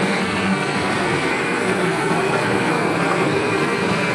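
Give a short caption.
Steady street noise from motor vehicles, engines running close by, with no distinct events.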